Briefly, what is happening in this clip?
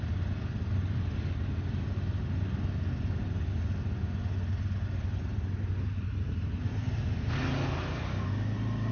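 ATV engine running close by as the quad rides along a dirt track, its pitch rising and falling with the throttle, with a few brief rushes of noise.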